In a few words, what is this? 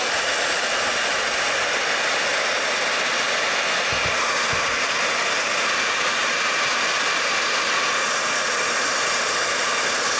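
heat gun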